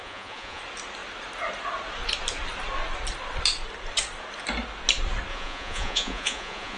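Close-up mouth sounds of eating by hand: wet chewing and lip smacks, with many sharp clicks. Dull low bumps come in a cluster in the middle.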